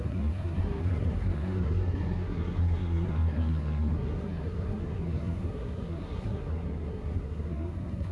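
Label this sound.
bus engine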